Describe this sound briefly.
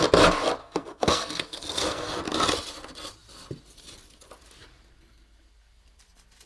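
Metal spoon scraping and digging through thick freezer frost, crunchy and rasping. It starts with scattered strokes.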